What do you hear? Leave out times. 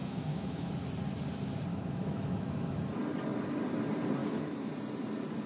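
Compressed-air paint spray gun with a gravity-feed cup hissing as it sprays paint onto a truck cab door.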